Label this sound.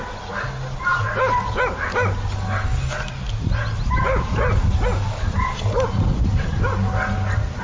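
dog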